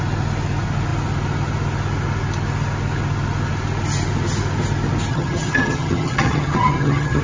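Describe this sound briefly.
A steady low kitchen hum runs under cookware handling.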